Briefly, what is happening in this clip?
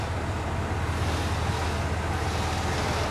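Steady running noise of a golf cart being ridden along, with wind rushing over the microphone and a constant low hum underneath.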